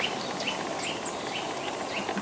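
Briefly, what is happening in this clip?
Great spotted woodpecker pecking at a dead branch.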